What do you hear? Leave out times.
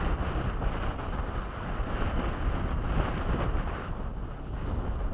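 Strong wind buffeting the microphone in gusts, over the wash of choppy bay water.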